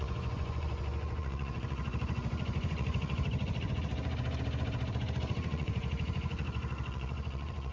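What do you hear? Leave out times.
Engine of a small Gutbrod two-cylinder tractor running steadily, its speed rising and falling a few times.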